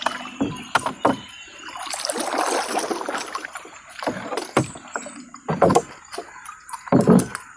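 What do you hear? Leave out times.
Scattered sharp knocks against a small boat's hull.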